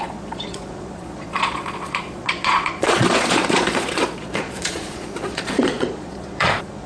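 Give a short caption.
Tabletop handling sounds of a pan, a glass bottle and a glass of ice: separate knocks and clinks, with several short rushes of noise.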